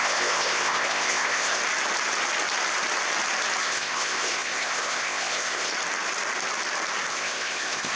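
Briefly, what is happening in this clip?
Theatre audience applauding: steady, dense clapping from many hands that keeps up at an even level with no break.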